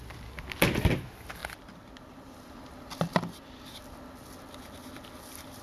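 Handling sounds from a terracotta saucer lid and a white PVC pipe sunk in garden soil. There is a dull thump about half a second in, then two quick light knocks near the middle.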